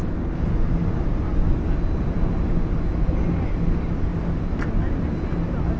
sonic scape of the city silenced by heavy machinery, which is located all around skydeck
Minato, Tokyo, Japan, 16 November, ~20:00